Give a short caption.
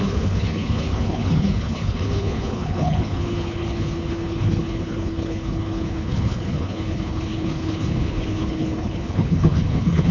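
Osaka Monorail 2000 series straddle-type rubber-tyred monorail running, heard onboard.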